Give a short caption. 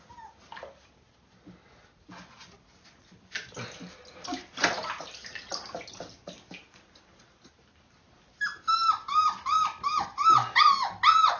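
Five-week-old Siberian husky puppies crying in a bathtub.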